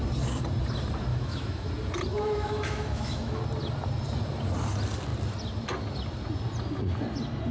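Birds chirping in the background, with a few sharp metallic clicks of hand tools against the engine, the loudest about five and a half seconds in, over a steady low rumble.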